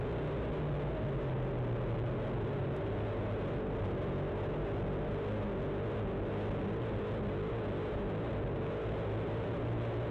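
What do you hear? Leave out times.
Engine of an off-road vehicle running loudly as it is ridden along a snow-covered trail.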